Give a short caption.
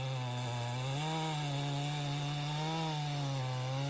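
Husqvarna 395XP two-stroke chainsaw running at high revs while cutting through trembesi wood.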